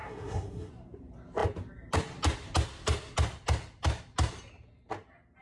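Plastic vegetable chopper's hinged lid slammed down by hand again and again, forcing vegetables through the dicing grid blade. It is a run of about ten sharp bangs, fastest in the middle at about three a second.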